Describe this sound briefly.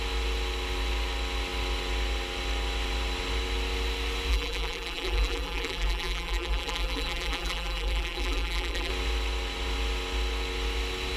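Rans S-14 light aircraft's engine running steadily in flight, with wind rumbling on the outside-mounted microphone.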